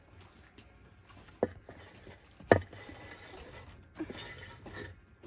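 A metal basin pushed about with a poker in a tandoor's bed of ash and embers: a few separate knocks, the sharpest about two and a half seconds in, and short scraping rustles a little later.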